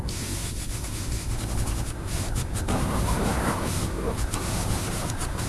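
Airflow rushing over the microphone of a small camera mounted on the wingtip of a motorless discus-launch glider in gliding flight: loud, rough, deep noise that swells about three seconds in.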